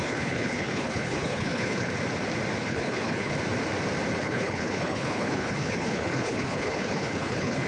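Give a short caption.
Teesta river in flash flood, a broad torrent of muddy water rushing past in a steady, unbroken wash of water noise.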